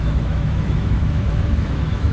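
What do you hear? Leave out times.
Steady, loud low rumble of outdoor background noise at a waterfront, with faint distant voices.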